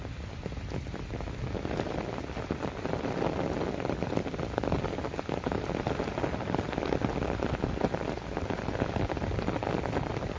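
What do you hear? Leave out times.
Heavy tropical rain pattering steadily on an umbrella held overhead and on the grass and paddy water around it, a dense hiss of countless drops.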